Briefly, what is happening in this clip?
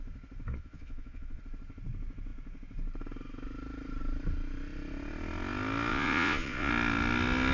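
Honda CRF250L's single-cylinder four-stroke engine running at low revs over a rough dirt trail, with a few sharp knocks from the bike.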